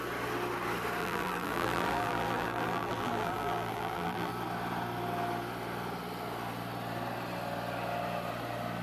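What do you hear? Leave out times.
New Holland L785 skid steer's diesel engine running steadily as the machine drives about.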